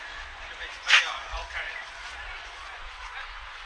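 Voices of people passing by, talking, with one short, loud cry about a second in.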